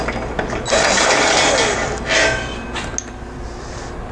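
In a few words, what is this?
power drill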